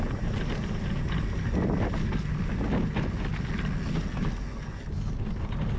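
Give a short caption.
Mountain bike running fast down a dirt singletrack: wind buffeting the microphone over a steady low rumble of tyres on dirt, with scattered brief knocks and rattles from bumps in the trail.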